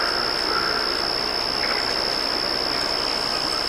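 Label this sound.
insect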